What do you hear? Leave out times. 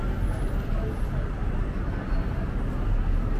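Downtown street ambience: a steady low rumble of road traffic, with indistinct voices of people nearby.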